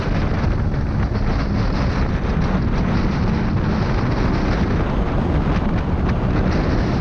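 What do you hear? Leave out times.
Sport motorcycle engine running under way at road speed, with heavy wind rush on the camera microphone.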